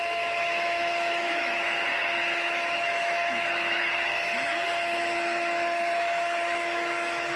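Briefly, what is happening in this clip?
SmartBench CNC router running steadily as its 6.35 mm two-flute downcut spiral bit cuts a 4 mm-deep profile pass: a steady whine over an even rushing hiss. The dust extraction is running with it.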